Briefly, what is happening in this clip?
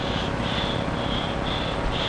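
Steady low rumble of a handheld camera being carried.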